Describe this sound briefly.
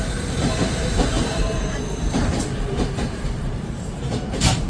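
Semboku 9300-series electric commuter train running on the rails, heard from inside the leading car: a steady low rumble of wheels and traction gear, with a few sharp clicks as the wheels cross rail joints.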